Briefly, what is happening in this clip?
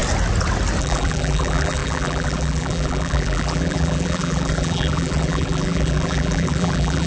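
Water splashing and churning on a river, as on a pedal-driven water cycle.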